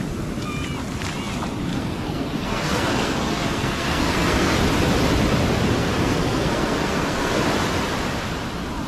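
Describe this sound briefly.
Atlantic surf breaking and washing up over the sand at the water's edge: a steady rush of foam that swells and eases as each wave comes in and draws back.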